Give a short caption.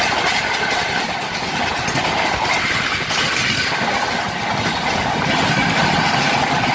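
Steady, loud running noise of a moving Indian passenger train, heard from the open side of a coach.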